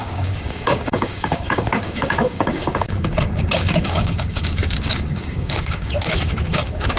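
Irregular light taps and scraping from hand work on wet cement, over a low steady hum. The sound cuts off suddenly near the end.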